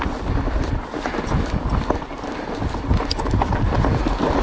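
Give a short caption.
Mountain bike riding over a rocky, gravelly trail. The tyres crunch over loose stones and the bike rattles with frequent clicks and knocks, while wind rumbles on the microphone.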